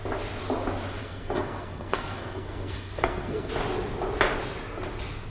stolzembourg, old copper mine, drift walk
Walking on wooden planks and then inside the tunnel water again. The Voice of a
student who leads us through the drift.
Stolzemburg, alte Kupfermine, Weg
Gehen auf hölzernen Planken und dann im Tunnel wieder Wasser. Die Stimme eines Studenten, der uns führt im resonierenden Hall des Tunnels.
Stolzembourg, ancienne mine de cuivre, promenade dans la galerie
En marche sur des planches de bois puis à l’intérieur du tunnel, on entend à nouveau de l’eau. La voix d’un étudiant qui nous guide à travers la galerie.
Project - Klangraum Our - topographic field recordings, sound objects and social ambiences